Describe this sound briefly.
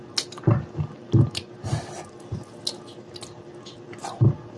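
Close-up eating sounds: a person chewing a mouthful of curry-mixed rice with irregular wet mouth smacks and clicks, a couple of them louder than the rest.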